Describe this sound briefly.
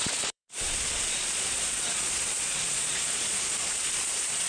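Steady rain falling on potted plants, an even, dense hiss that holds level throughout.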